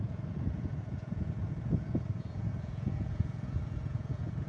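A motor vehicle engine running steadily while moving, with a low rumble and irregular knocks from the rough track.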